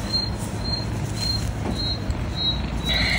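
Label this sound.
fabric rustle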